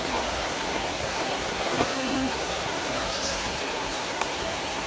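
Steady rush of water from a nearby waterfall and its stream.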